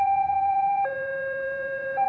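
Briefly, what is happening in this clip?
Railway level-crossing warning alarm sounding its two-tone signal.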